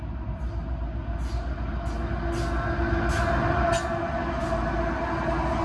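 Two GE freight diesel locomotives, a CN ET44AC leading and an ES44AC behind it, passing close by. Their engines give a steady rumble with a held whine, building to a peak about three and a half seconds in as the lead unit comes alongside. A series of sharp high clicks comes from the wheels on the rails.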